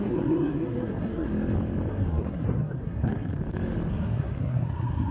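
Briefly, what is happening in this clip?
Suzuki RM250 two-stroke single-cylinder dirt bike being ridden, its engine running continuously with the pitch rising and falling as the throttle is opened and eased.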